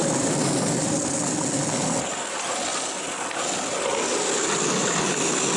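Longboard wheels rolling fast over asphalt, heard close to the board: a loud, steady rolling noise that starts suddenly.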